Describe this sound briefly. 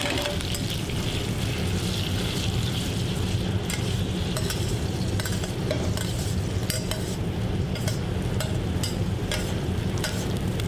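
Metal spoon stirring and clicking against a small stainless-steel saucepan while butter emulsion sizzles in it over a gas burner, glazing the pasta.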